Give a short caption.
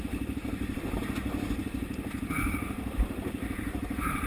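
KTM 990 Adventure's V-twin engine running at low, steady revs as the loaded bike creeps down a steep rocky trail.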